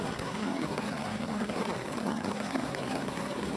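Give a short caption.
Steady cabin noise inside an Embraer EMB-145 regional jet on final approach: an even rush of airflow with a steady drone from its rear-mounted turbofans held at one pitch.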